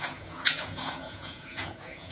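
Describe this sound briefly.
Close-up chewing of rice and fish curry.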